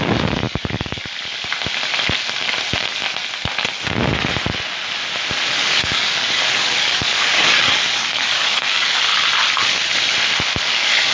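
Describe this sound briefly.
Marinated pork belly slices hitting hot oil in a wok and deep-frying.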